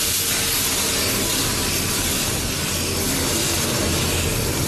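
Dosa batter sizzling with a steady hiss on a hot iron tawa as it is poured and spread out with a ladle.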